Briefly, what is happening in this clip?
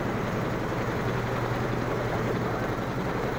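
Raschel warp-knitting machine making anti-hail netting, running steadily with a loud, fast, even mechanical clatter.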